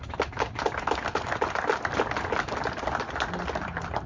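Audience applauding: a dense, irregular patter of many hands clapping that starts suddenly and stops as suddenly.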